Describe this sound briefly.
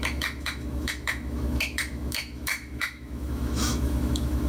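A quick run of about a dozen sharp clicks and taps of a plastic loose-setting-powder jar and its lid being handled, over a steady low hum.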